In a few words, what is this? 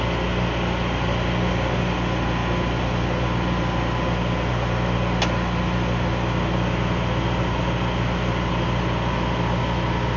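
engine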